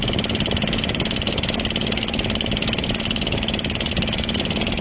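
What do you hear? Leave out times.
Motorboat engine running steadily, heard from on board.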